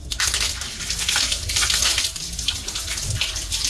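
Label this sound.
dove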